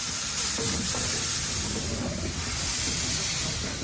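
Steady hiss of escaping steam, easing off near the end.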